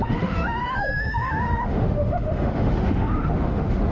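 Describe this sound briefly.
Sled sliding fast down a snow hill: a loud, steady rush of the sled scraping over the snow with wind buffeting the microphone.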